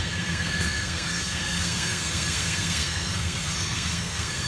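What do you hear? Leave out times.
Freight train of tank cars rolling past on the curve: a steady rumble of steel wheels on rail.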